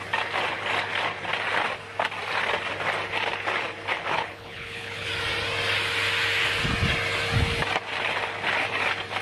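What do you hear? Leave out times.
Numatic Henry canister vacuum cleaner running with a steady motor whine, its floor tool pushed over a concrete patio with many small scrapes and clicks as it picks up grit.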